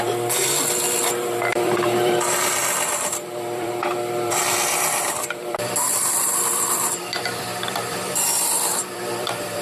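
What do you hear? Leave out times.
Bandsaw cutting wooden strips in a series of short passes, the noise of the blade in the wood coming and going.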